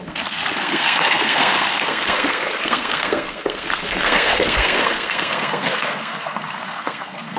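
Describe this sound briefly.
Mountain bike riding down rough rock steps past the camera. The tyres and frame clatter over the stone.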